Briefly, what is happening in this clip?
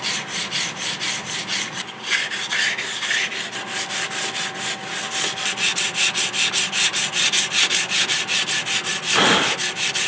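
150-grit sandpaper rubbing by hand along a wooden gunstock in quick, even back-and-forth strokes.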